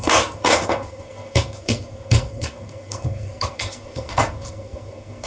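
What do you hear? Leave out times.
Clear plastic deli cups and lids clicking and knocking against each other and the surface as they are handled, set down and stacked.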